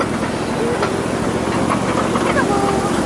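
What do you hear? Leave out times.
Small ride-on train running along its track: a steady engine drone with occasional clicks from the wheels and rails.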